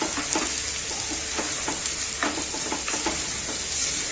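Finely chopped onions frying in hot oil, sizzling steadily, while a plastic spatula stirs them around the frying pan in short, repeated scraping strokes.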